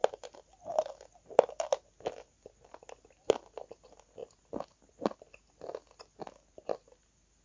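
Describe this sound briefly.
Close-miked biting and chewing of calabash chalk (ulo, a kaolin clay) coated in brown cream paste: irregular sharp crunches.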